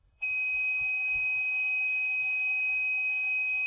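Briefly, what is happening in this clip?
Sound decoder of a Märklin BR 120 'Taigatrommel' model locomotive playing the Sifa (driver vigilance device) warning.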